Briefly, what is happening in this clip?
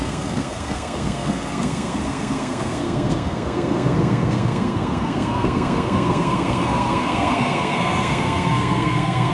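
Sydney Trains double-deck electric suburban train pulling into the platform.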